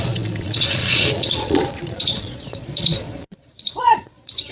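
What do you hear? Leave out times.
Water poured from a bucket splashing onto the soil of a potted plant.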